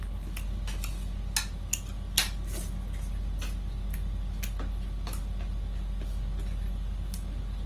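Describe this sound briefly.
Metal spoons clinking against ceramic plates and bowls during a meal: scattered light clinks.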